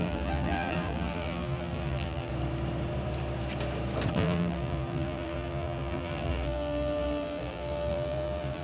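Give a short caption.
Kobelco hydraulic excavator's diesel engine and hydraulics running steadily as the machine digs.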